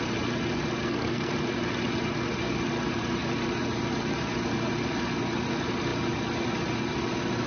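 Milling machine running with its end mill cutting cast iron held in the vise: a steady machining drone that stops suddenly near the end.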